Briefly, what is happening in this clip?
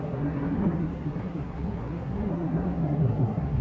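Wind buffeting the phone's microphone: a steady low rumble that surges and eases unevenly.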